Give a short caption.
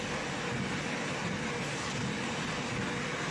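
Veneer stacker conveyor running, its belts and rollers carrying sheets of wood veneer.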